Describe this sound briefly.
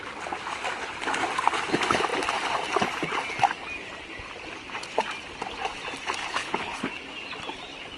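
A dog wading and splashing in a shallow, stony stream, over the steady trickle of running water.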